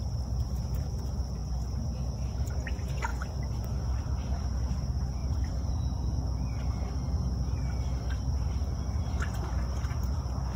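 Outdoor ambience at a creek: a steady low rumble with a constant thin high hiss, and a few faint short chirps and clicks scattered through it.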